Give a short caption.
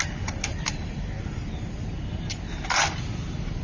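Rifle drill by a squad.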